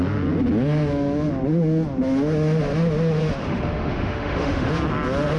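Off-road race engine at racing throttle, its pitch rising and falling again and again as the rider works the throttle and gears, heard from on board.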